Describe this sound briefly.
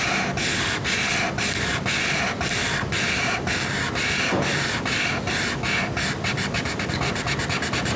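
Felt-tip marker rubbed quickly back and forth on paper, colouring in a shape: faint, rapid scratching strokes.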